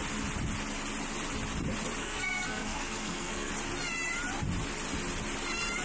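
A cat meowing three times, short calls a second or two apart, the middle one the clearest. A couple of dull knocks and a steady low hum run underneath.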